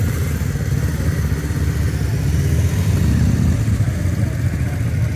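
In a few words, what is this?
motorcycle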